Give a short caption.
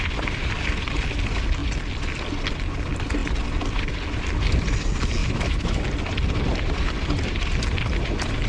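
Riding a mountain bike along a trail: steady wind rumble on the microphone and tyre noise, with frequent small clicks and rattles from the bike over rough ground.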